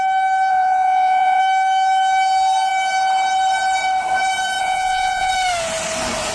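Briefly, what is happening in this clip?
An Indian Railways express locomotive's horn sounds one long unbroken blast as the train approaches at high speed, growing steadily louder.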